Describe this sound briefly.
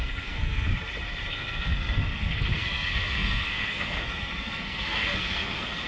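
A steam locomotive drawing a train slowly into the station.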